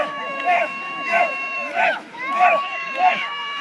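A tug-of-war team shouting a rhythmic pulling chant, about one shout every two-thirds of a second, with a long steady note held over the chant twice.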